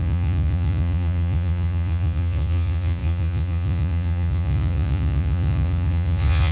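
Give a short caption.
1958 Dodge Coronet Lancer's V8 engine running just after being started, following a points and ignition overhaul.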